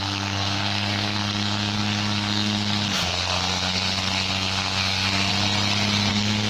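New Holland TS6.125 tractor's four-cylinder diesel engine running steadily under load while tilling a field. The engine note breaks briefly about three seconds in, then rises slightly and grows louder near the end as the tractor comes closer.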